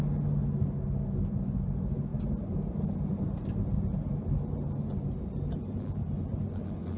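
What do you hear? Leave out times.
2014 Mustang GT's 5.0 V8 with a muffler-delete exhaust, pulling hard at full throttle, heard from inside the cabin.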